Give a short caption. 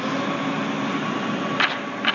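Fire department aerial ladder truck setting up, its outriggers extending.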